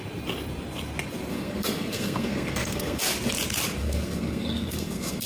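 Crisp fried papad being snapped apart by hand and crunched, with a few sharp crackles about halfway through and again near the end, and quieter eating noises between.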